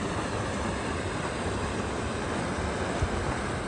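Sled dragged over snow-covered ice, a steady scraping hiss.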